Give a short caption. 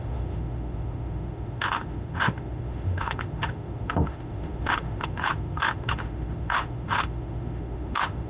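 Plastic 3x3 Rubik's cube being turned by hand during a solve: irregular clicks and clacks of the layers snapping round, in quick clusters.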